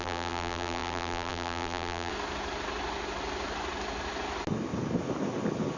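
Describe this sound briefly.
A Mercedes-Benz Actros tractor unit drives past.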